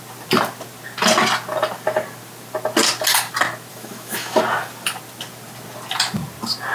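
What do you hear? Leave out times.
Cardboard boxes and snack packages being moved around on pantry shelves: scattered knocks, clicks and brief rustles.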